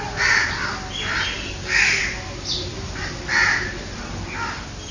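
Crows cawing faintly in the background, a string of about seven short, harsh caws.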